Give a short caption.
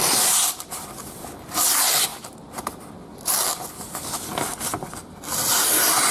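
Voltron V17 folding knife's factory edge slicing through a sheet of paper in four strokes, the last one the longest. The edge cuts paper well, judged quite good.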